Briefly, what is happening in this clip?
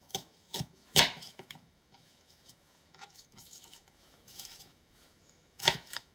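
Chef's knife slicing an onion on a plastic cutting board: sharp, irregular knocks of the blade hitting the board, in clusters with short pauses between.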